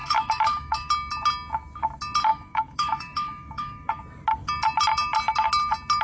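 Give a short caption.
Metal bell hung on a grazing water buffalo's neck, clanking over and over in irregular runs of quick strikes with short pauses, always ringing at the same two pitches.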